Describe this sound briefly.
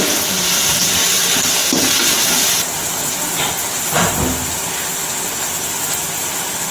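Onion-tomato masala sizzling in oil in a metal kadai while a perforated metal spoon stirs it, scraping and clicking against the pan now and then, so that it does not stick to the bottom.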